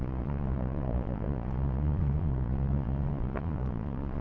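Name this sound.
traffic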